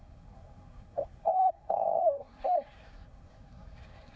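Spotted dove cooing once, about a second in: a phrase of four notes, the third held longest.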